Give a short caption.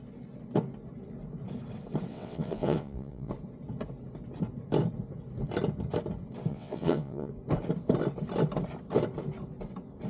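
Alpine coaster sled running down its steel tube rails: a steady rumble from the wheels on the track, broken by frequent sharp, irregular clacks and knocks.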